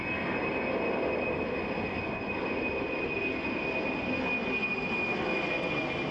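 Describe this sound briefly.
Boeing 747-400's jet engines at takeoff power.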